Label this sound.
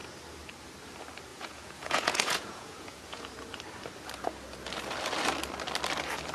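plastic bag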